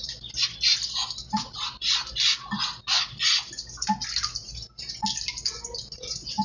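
Muscovy duck dabbling with its head dipped in a plastic tub of water, making quick irregular splashes and drips.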